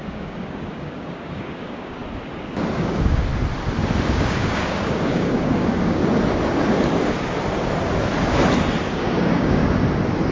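Whitewater rapids rushing around a kayak, heard close up with wind buffeting the microphone. The water sounds dull and quieter at first, then suddenly louder and fuller from about two and a half seconds in.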